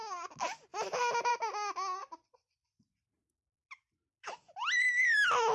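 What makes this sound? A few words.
laughter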